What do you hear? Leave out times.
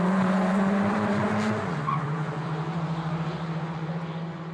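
Car engine accelerating hard from a launch, its pitch climbing and dropping several times as it shifts up through the gears.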